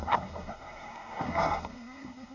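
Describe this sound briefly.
Underwater sound: sudden bursts of bubbles and splashing.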